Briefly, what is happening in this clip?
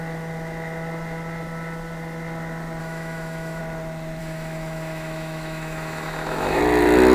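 Radio-controlled model airplane's motor and propeller droning overhead.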